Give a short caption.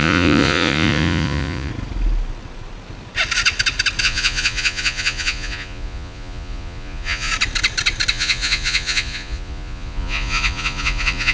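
Enduro motorcycle engine revving.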